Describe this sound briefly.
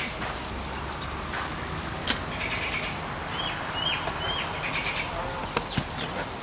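Birds calling.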